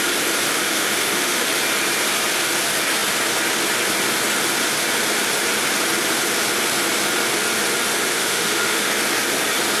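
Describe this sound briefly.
Multi-blade granite block cutter running, its gang of large circular saw blades grinding steadily through a granite block as a loud, even whirring rush.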